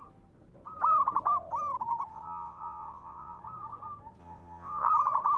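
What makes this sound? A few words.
zebra dove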